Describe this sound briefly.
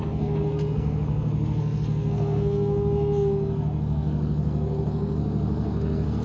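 Supercharged and turbocharged Detroit Diesel engine of a 1980 Silver Eagle bus running steadily at low speed as the bus backs a boat trailer down a launch ramp.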